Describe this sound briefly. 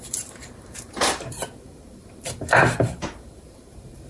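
Garlic cloves being peeled and cut with a knife on a wooden cutting board: crinkly tearing of the papery skin and scattered knocks of the blade on the board.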